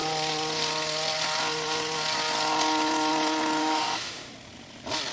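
STIHL pole hedge trimmer's petrol engine running at steady high revs, dropping to a lower idle about three and a half seconds in, then revving back up near the end.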